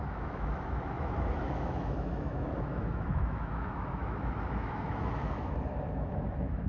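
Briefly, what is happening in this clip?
Road traffic rumbling.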